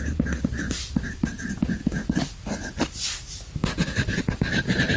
Sound effects > Objects / House appliances
Writing on paper with pencil 01
pencil, sheet, signature